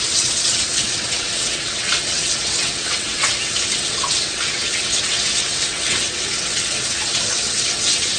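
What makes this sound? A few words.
water tap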